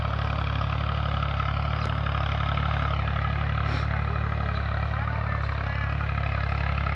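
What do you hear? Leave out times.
Massey Ferguson 240 tractor's three-cylinder diesel engine running steadily under load while pulling a tillage implement through dry soil. It fades as the tractor moves away.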